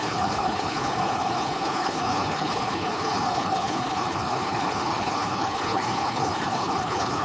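Steady cabin noise inside a Boeing 747-400ER taxiing after landing: the engines' idle drone with a steady mid-pitched tone running through it.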